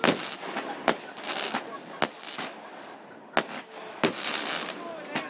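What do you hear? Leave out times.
Aerial fireworks bursting in a continuous barrage.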